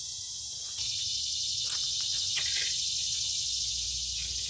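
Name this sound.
rake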